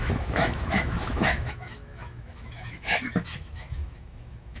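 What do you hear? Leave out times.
Two small dogs play-wrestling in a fabric pet bed.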